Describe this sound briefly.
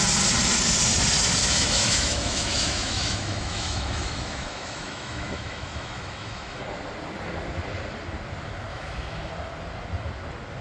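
Business jet's turbofan engines passing low overhead on landing approach.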